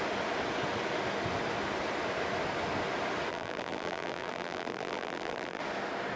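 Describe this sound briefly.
1988 Fedders Cool Tote 5000 BTU window air conditioner running and cooling: a steady rush of air from its fan with a faint steady hum, the compressor itself so quiet it can barely be heard.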